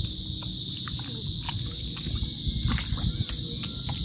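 Footsteps squelching through wet tidal mud, irregular soft thumps with scattered small clicks, over a steady high-pitched drone.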